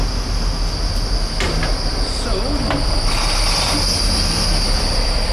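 Steady low rumble of idling semi-truck diesel engines with a constant high whine over it, and two sharp clicks about one and a half and three seconds in as the diesel pump nozzle is handled.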